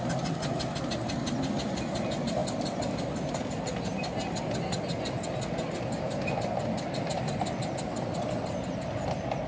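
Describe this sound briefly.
Miniature steam train running into a station, heard from on board: a quick, even beat of clicks over a steady rush of steam and running noise.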